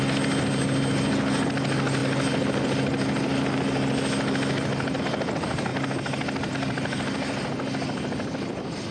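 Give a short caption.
Helicopter engine and rotor running.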